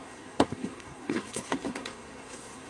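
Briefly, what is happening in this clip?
Handling noise at a repair bench: a string of sharp clicks and light knocks as a phone circuit board, phone parts and small tools are picked up and set down.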